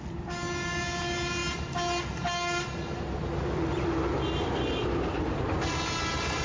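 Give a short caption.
A vehicle horn honking: one long toot and two short ones.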